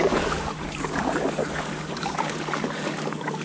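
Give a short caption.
Light splashing and dripping of water from a kayak paddle stroking through calm water, with small slaps of water against the kayak's hull.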